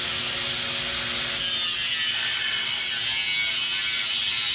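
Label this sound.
angle grinder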